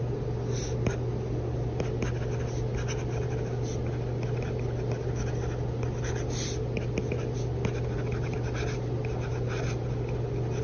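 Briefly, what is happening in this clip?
An Apple Pencil fitted with a fine replacement tip tapping and scratching across a tablet's glass screen during handwriting, in light, irregular clicks and scrapes over a steady low hum.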